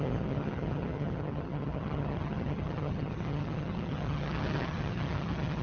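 Sea surf washing and breaking over rocks at the foot of a rock ledge, with wind rumbling on the microphone. The wash swells a little about four and a half seconds in.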